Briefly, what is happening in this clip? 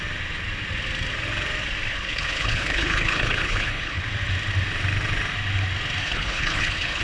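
Rental go-karts racing on an indoor track, heard from on board one of them: a steady engine rumble whose pitch rises and falls with the throttle.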